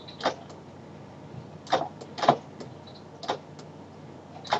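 Pen stylus tapping and scratching on a writing tablet during handwriting: five or six faint, separate clicks spread a second or so apart.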